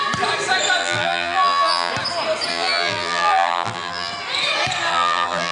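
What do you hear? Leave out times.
A basketball dribbling on a hardwood gym floor, with scattered thuds and squeaks of play amid indistinct shouting and chatter from players, all echoing in a large gym.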